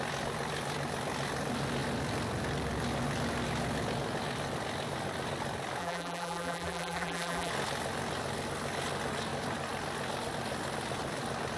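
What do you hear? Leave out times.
Class 37 locomotive's English Electric V12 diesel working under power, heard from beside the cab with wind rushing past.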